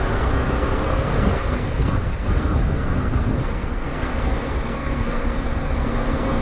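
BMW G 310 GS's single-cylinder engine running as the motorcycle is ridden, with wind noise over the microphone. The engine note holds steady from about halfway through.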